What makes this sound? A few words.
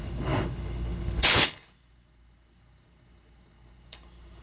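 bleed valve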